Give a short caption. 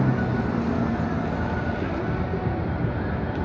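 Steady city street traffic noise: vehicles running past, with no single sound standing out.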